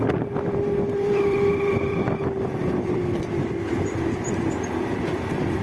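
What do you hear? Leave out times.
Motorcycle engine running while riding at road speed.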